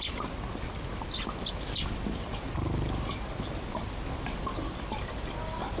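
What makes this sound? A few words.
birds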